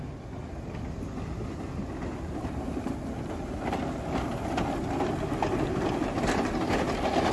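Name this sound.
steam locomotive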